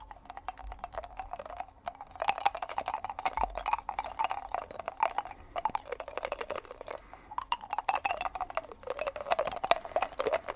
Sound effects > Objects / House appliances
GAMEMisc-MCU Dice, Shake In Teeth Nicholas Judy TDC
Shaking dice in the teeth.
Blue-brand, Blue-Snowball, dice, foley, shake, teeth